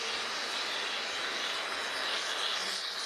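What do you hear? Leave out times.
Steam locomotive 354.1217 venting steam in a steady, loud hiss.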